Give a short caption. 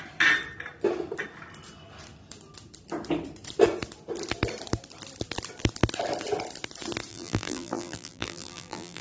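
Wooden spatula stirring sesame seeds as they dry-roast in a pan without oil, a steady run of irregular scraping, rattling clicks against the pan.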